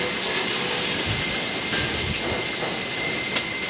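Steady tropical-storm rain hissing down on garden foliage and ground, with a few brief low rumbles in the middle.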